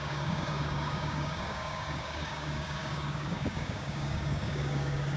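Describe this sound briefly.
Diesel engine of a Kubota crawler combine harvester running steadily under load, a constant low hum.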